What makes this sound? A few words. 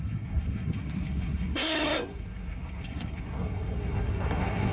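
diesel train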